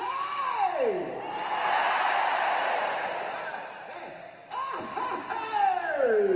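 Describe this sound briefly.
Arena crowd yelling and cheering in two long waves. Each wave is set off by a long falling glide in pitch over the PA.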